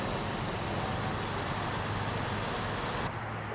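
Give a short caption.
Steady freeway traffic noise with a low engine hum from vehicles running on the road.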